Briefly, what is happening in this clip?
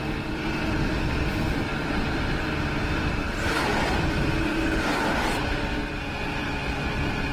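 Honda Ruckus scooter's engine running steadily while riding on the road, its note shifting in pitch a few times, with wind rushing over the microphone.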